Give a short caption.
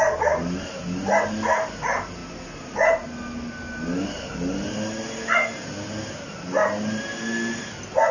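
Dogs barking repeatedly in short volleys.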